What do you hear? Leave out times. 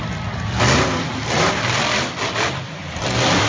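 Black Stallion monster truck's engine revving loudly in repeated throttle bursts, its pitch stepping up and down, as the truck drives past at close range.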